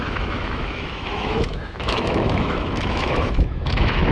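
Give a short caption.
Wind buffeting the action camera's microphone over the noise of mountain bike tyres rolling fast on a dry gravel trail, with rattles and knocks from the bike over bumps.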